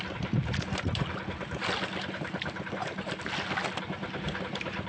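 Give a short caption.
A small engine running steadily with a low hum, under irregular knocks and handling noise on the boat.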